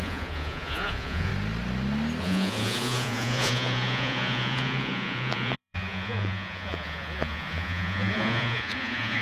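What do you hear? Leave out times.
Off-road 4x4 engine revving under load as it works up a steep, muddy climb, its pitch climbing, holding and falling back again and again as the throttle is worked.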